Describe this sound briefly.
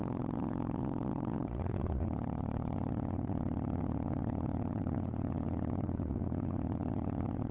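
Harley-Davidson Forty-Eight's 1200 cc air-cooled V-twin running loud through Vance & Hines pipes at a steady pace.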